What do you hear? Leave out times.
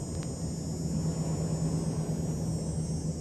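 Steady outdoor background noise.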